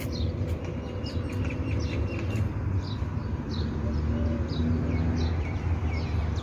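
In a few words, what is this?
bird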